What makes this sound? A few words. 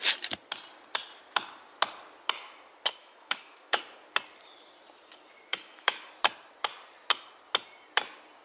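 axe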